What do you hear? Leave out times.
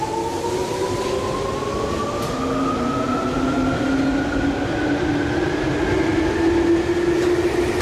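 Tokyu 8500 series electric train with field-chopper control pulling away.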